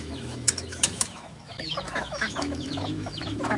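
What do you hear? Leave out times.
Backyard chickens clucking.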